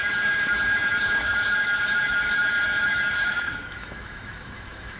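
Brushless geared electric-bike hub motor spinning its unloaded wheel at about top speed, a steady high whine that cuts out about three seconds in as the power is released and the wheel coasts down.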